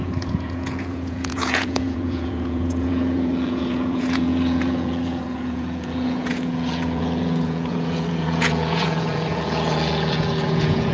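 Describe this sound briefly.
1967 Ford Mustang's 200 cubic-inch straight-six idling steadily through headers and dual exhaust, with a few light clicks over the low engine drone.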